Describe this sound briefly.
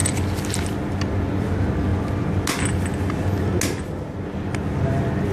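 Steel pliers clicking and tapping against the metal parts of a Master Lock combination chain lock as the chain's end fitting is worked free of the lock head. A dozen or so sharp clicks come at irregular intervals over a steady low hum.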